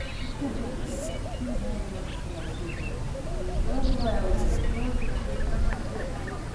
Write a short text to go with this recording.
… I wanted to capture the peaceful sounds of the bush in Sikalenge before our meeting with the Women’s Forum started… but it turned out not all that peaceful…